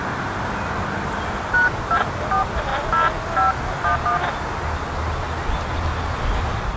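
A rapid string of about eight short touch-tone (DTMF) beeps, each two pitches sounding together, starting about one and a half seconds in and lasting about two and a half seconds, over steady background hiss.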